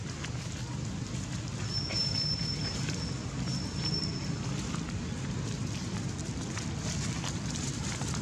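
Steady low rumble of wind buffeting the microphone, with scattered faint crackles. Two brief, thin, high whistles come about two seconds in and again near four seconds.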